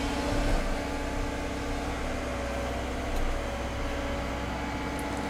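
Cat 315 hydraulic excavator's diesel engine and hydraulics running steadily under load as the bucket digs into soil, with a low hum and small swells in level; a higher steady whine joins near the end.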